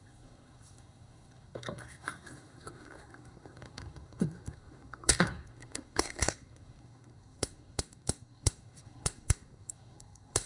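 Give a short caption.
Full-open ring-pull lid on a steel food can being opened by hand.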